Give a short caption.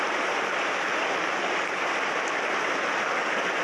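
Mountain stream rushing over shallow, rocky riffles: a steady, even rush of water.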